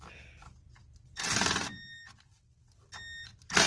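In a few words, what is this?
electric ratchet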